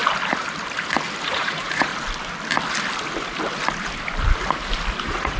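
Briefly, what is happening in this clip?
Knife cutting vegetables on a small wooden board.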